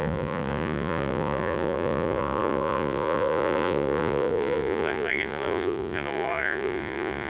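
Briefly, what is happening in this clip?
Unlimited hydroplane's turbine engine running at speed.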